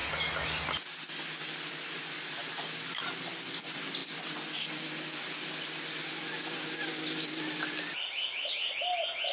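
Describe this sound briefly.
Forest ambience of insects and birds.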